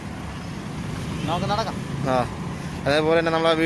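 Steady hum of road traffic from cars on the adjacent road, with a person talking over it in the second half.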